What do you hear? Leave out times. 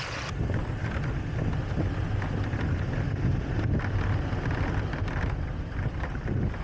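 Toyota Tacoma driving slowly along a muddy, leaf-strewn dirt trail: a crackling hiss of tyre and trail noise over a low engine rumble.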